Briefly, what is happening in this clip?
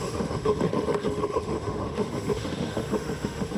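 Yogurt being churned for lassi in a large clay pot with a wooden churning stick.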